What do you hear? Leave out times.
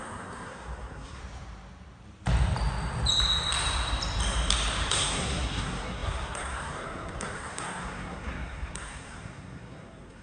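Table tennis rallies: the ball clicking off the players' rackets and bouncing on the table in quick exchanges, echoing in a large gym hall.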